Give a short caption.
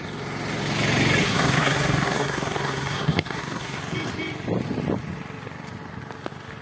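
Motor vehicles passing on the road, their engines swelling and fading.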